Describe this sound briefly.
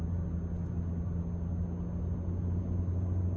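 Car driving on the road, heard from inside the cabin: a steady low drone of engine and road noise.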